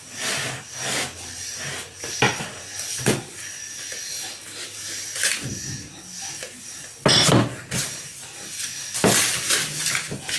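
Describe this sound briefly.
Wire whisk working flour into a thick batter in a plastic mixing bowl: soft scraping and rubbing with small clicks.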